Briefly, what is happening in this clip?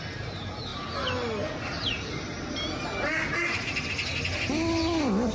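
Cats meowing while being fed: several short, high mews.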